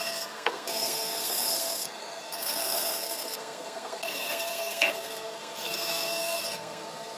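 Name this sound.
bandsaw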